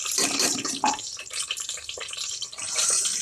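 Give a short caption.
Whole spices sizzling in hot ghee and oil in a pressure cooker, a steady high hiss, with a metal ladle stirring, clicking and scraping against the pot.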